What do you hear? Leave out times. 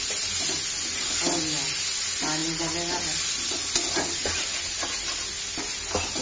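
Green peas and masala sizzling in a metal kadhai while a spatula stirs and scrapes through them, with a couple of sharp clicks of the spatula against the pan.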